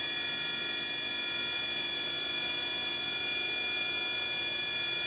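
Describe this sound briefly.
SNK Prodigy GT-27 CNC gang tool lathe running a program in auto cycle, its spindle turning at about 3,200 rpm with a steady high whine.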